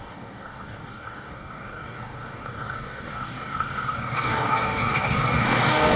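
Diesel-electric locomotive hauling passenger coaches approaching along the track, its engine and wheel noise growing steadily louder. About four seconds in, several steady tones come in together over the rising noise.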